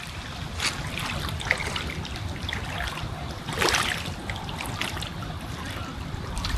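Outdoor river ambience: water trickling and lapping at the shore over a steady low rumble, with a brief louder swish about three and a half seconds in.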